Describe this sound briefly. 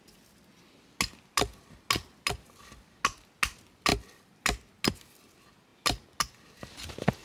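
Small hatchet chopping into a pine log.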